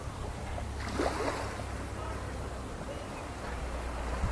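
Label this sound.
wind, waves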